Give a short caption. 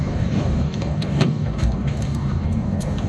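A truck's diesel engine idling steadily.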